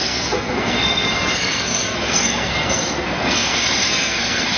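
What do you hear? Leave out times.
A High Speed Train with Class 43 diesel power cars runs out over curved pointwork, its engines humming steadily. Its wheels squeal on the curves and clack over the rail joints.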